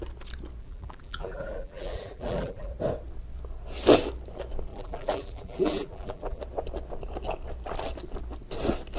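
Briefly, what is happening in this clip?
Close-miked mouth sounds of a person chewing a mouthful of pad thai (stir-fried rice noodles with shrimp and bean sprouts), with sharp clicking bites scattered through.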